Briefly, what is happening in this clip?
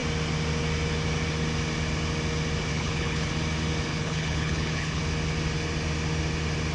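1961 Piper Colt's four-cylinder Lycoming O-235 engine and propeller running steadily in flight, heard from inside the cabin as an even drone at constant pitch.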